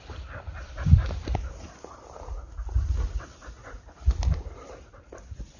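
Close, steady panting breaths, with crackling rustle from long dry grass and a few low thuds from footfalls or wind on the microphone.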